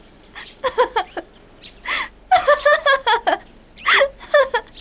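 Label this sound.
laughter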